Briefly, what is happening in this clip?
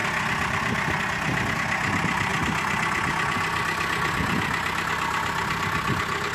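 Toyota BJ40's 3.0-litre four-cylinder diesel engine idling steadily.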